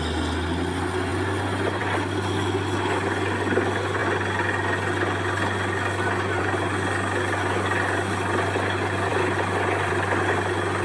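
Truck-mounted borewell drilling rig running steadily, with a deep engine and compressor drone and a rushing noise as water and mud are blown up out of the bore, which has struck water.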